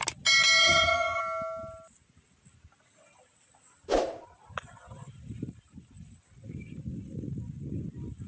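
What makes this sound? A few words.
metal clang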